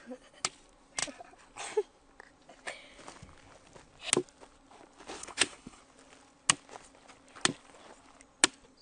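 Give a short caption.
Wooden meat mallet pounding pork slices through plastic wrap on a wooden board.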